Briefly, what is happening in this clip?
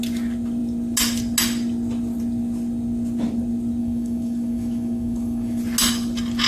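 Kitchen utensils knocking and clinking against a skillet, plate and glass baking dish while shredded pork is spooned onto tortillas.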